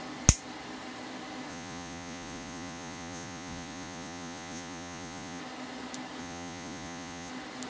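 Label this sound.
wire snippers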